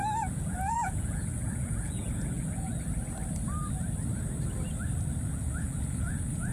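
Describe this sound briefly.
Baby macaque calling.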